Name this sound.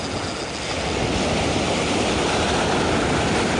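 ocean waves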